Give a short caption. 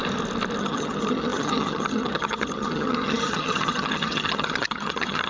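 Mountain bike ridden over a rough dirt trail, heard close up from an onboard camera: a continuous rushing and rattling noise with a few brief dips.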